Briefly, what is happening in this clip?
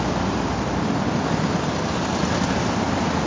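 Street traffic noise: a steady rush of passing cars.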